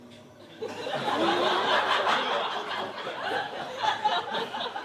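Many voices break out together about a second in, a loud, dense jumble of laughing and shouting.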